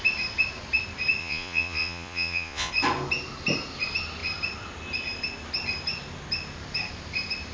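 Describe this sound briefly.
Swallows chirping.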